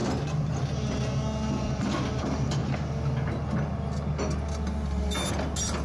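SANY crawler excavator's diesel engine running steadily, with scattered sharp metallic clanks and knocks from the working machine, the loudest cluster about five and a half seconds in.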